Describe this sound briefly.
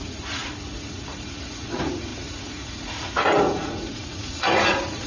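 A metal spatula scraping across the steel top of a Blackstone griddle as it pushes frozen broccoli florets around.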